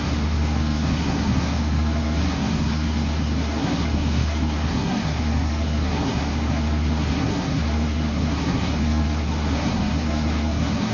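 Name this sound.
boat engine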